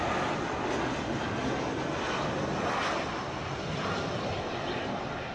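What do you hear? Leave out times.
Jet airliner's engines during a landing.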